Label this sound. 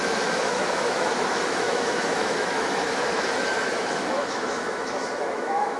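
electric train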